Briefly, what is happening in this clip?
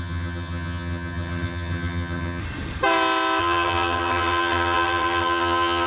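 Freight train at a road crossing.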